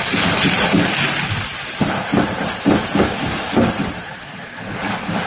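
Cooking oil sizzling in a hot frying pan under chapati; the hiss is strong for about the first second and a half, then dies down. A few soft taps come as fingers press and spread the oil over the chapati.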